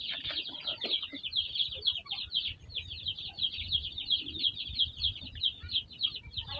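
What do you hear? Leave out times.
Chickens in the background: a continuous high, rapid peeping chatter.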